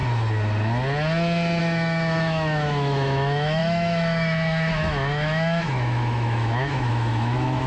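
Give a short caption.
Two-stroke moped engine, tuned with a Polini 50W kit and a BOOST cylinder head, running flat out at a steady high pitch.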